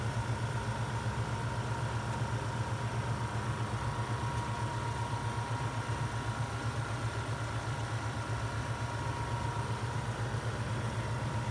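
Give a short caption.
Automated pizza-making machine running with a steady mechanical hum and faint steady whine.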